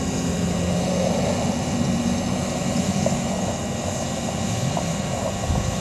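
Propeller hum of a hovering DJI Mavic Pro quadcopter, a steady drone whose pitch wavers slightly.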